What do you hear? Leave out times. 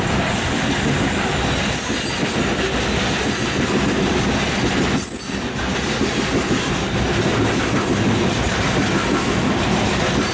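Union Pacific coal train passing: the steady noise of the hopper cars' wheels running on the rails.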